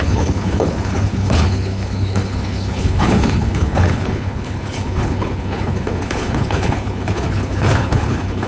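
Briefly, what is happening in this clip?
A split-body rear-loader garbage truck's diesel engine idles.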